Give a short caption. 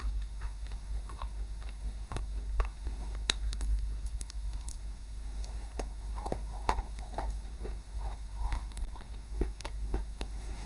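Close-miked biting and crunching of small, hard white balls of edible clay, with scattered sharp crunches and chewing between them. A steady low electrical hum runs underneath.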